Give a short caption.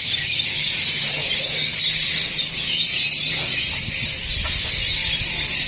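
Continuous, dense high-pitched chirping and chattering of caged lovebirds.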